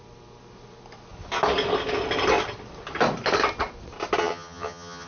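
Metal tools and small parts being handled on a workbench, clinking and clattering irregularly. It starts about a second in, with several sharp clinks among the rattling.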